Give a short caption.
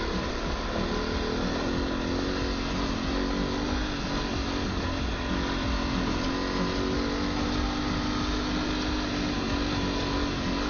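Adventure motorcycle engine running at a steady cruising pace on a gravel road, its note holding nearly level, under a heavy low rumble of wind on the camera's microphone.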